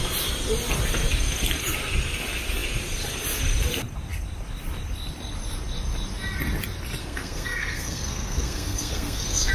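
Outdoor woodland ambience: a steady high insect chirring over a low rumble. About halfway through, the background changes abruptly, and a few short chirps follow.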